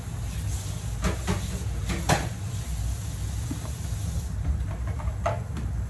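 Cooking at a gas stove: a steady low rumble with a few short clinks and knocks, a cluster about one to two and a half seconds in (the loudest near the end of it) and a few more around five and a half seconds.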